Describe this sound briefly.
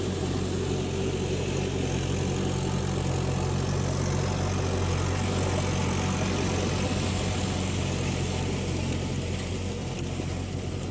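Swaraj 843 XM tractor's three-cylinder diesel engine running steadily with a rotavator mounted behind it.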